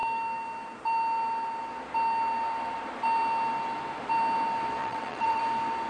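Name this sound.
crossing bell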